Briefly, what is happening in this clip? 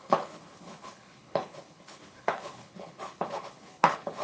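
Chalk writing on a blackboard.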